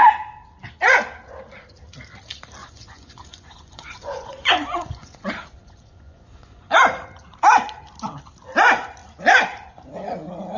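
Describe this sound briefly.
Small dogs play-barking while chasing each other: short sharp barks in scattered pairs.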